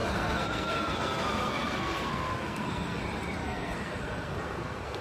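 A passing vehicle on a city street, its whine falling slowly and steadily in pitch as the sound fades away.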